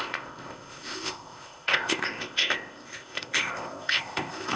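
Spanners working on the steel chain tensioner of an irrigation machine to remove its worn-out bearing: irregular sharp metallic clicks and clinks, some in quick runs, with scraping between them.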